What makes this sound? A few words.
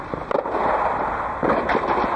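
tennis ball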